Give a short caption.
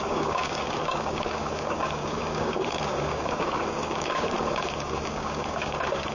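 Four-wheel drive crawling up a rocky dirt track, heard from inside the cabin: a steady low engine drone with frequent irregular knocks and rattles as the vehicle jolts over rocks and ruts.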